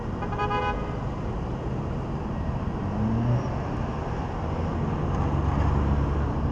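Busy city street traffic: cars driving past, with a short horn toot about half a second in. A deeper engine sound grows louder near the end.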